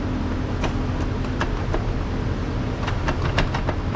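Hand tools clicking and clinking against metal, a handful of sharp taps scattered through the first half and a quicker run of them near the end, over a steady low hum.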